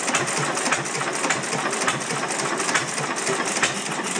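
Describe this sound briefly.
Massey-Harris kerosene stationary engine running with a steady, even beat of firing and mechanical clatter. It fires on every stroke rather than hit-and-miss.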